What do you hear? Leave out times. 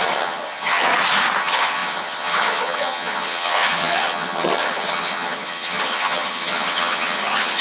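Ice hockey play on an outdoor rink: skate blades scraping and carving the ice, with sticks clacking against the puck and ice. Players call out now and then.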